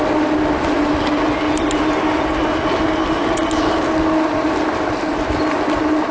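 E-bike underway: a steady hum over rushing tyre and wind noise, with a few faint ticks.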